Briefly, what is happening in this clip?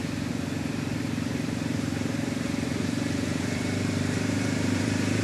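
Four-wheeler ATV engine running steadily as it drives slowly toward the listener, growing gradually louder.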